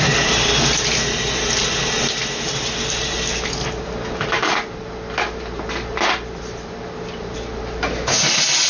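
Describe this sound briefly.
Tap water running hard into a utility sink as a freshly rhodium-plated bracelet is rinsed.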